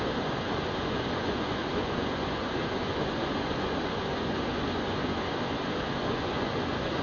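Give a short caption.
Black-powder Estes model rocket engine burning, a steady, even rushing roar.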